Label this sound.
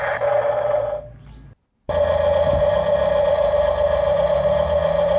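electric motor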